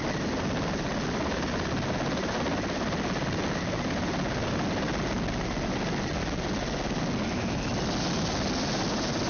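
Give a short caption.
Helicopter rotor and turbine engines running loud and steady as it comes in, hovers and sets down on a ship's flight deck, with a faint steady whine.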